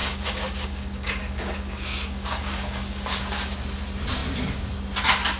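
Scattered knocks and clicks of kitchen things being handled, a cupboard door and pots and utensils, over a steady low hum.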